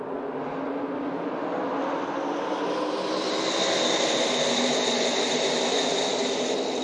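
A pack of NASCAR Craftsman Truck Series trucks running at full throttle as the double-file field comes by, their V8 engines blending into one dense engine noise. The noise builds to its loudest in the middle and eases a little near the end, with a steady high whine on top during the loudest part.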